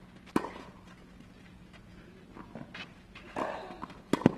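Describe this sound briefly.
Tennis rally on a clay court.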